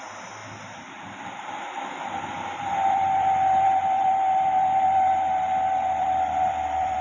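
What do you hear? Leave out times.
Loaded six-wheel diesel cargo truck pulling uphill toward the listener.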